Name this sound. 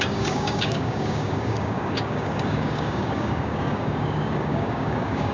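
engine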